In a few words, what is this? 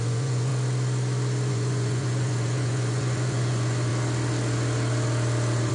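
diesel engine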